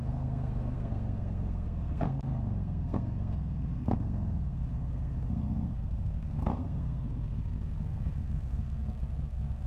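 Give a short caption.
Harley-Davidson V-twin motorcycle engine running under way, with steady engine tones.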